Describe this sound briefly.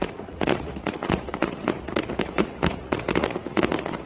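Fireworks display.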